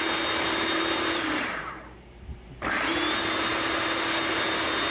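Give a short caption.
Electric food processor blending garlic, ginger and green herbs with a little water into a wet paste.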